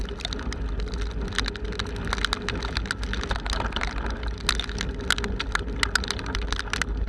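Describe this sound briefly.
Strong wind buffeting the microphone of a bike-mounted camera in a loud steady rumble, with rain striking the camera in many sharp ticks and a steady hum from the moving bicycle.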